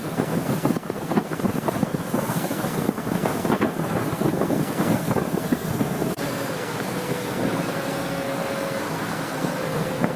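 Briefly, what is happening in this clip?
River boat under way: water rushing along the hull and wind buffeting the microphone over the engine.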